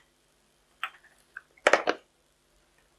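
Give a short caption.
Light handling clatter of a plastic UVW tester box and its leads being set down on the workbench.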